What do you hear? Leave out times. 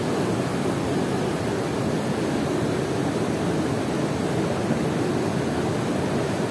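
Jagran Nallah, a swollen mountain river running high with rain and snowmelt, rushing over rocks in a steady, unbroken roar of water.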